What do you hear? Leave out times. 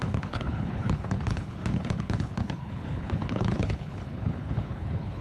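Aerial firework shells bursting in quick succession: a dense run of bangs and crackles over a continuous rumble.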